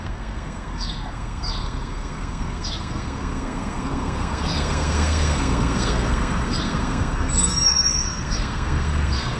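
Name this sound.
traffic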